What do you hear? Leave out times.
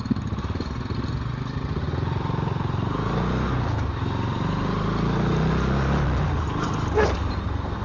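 Motorcycle engine running at low speed, its note rising and easing as the rider threads a narrow lane.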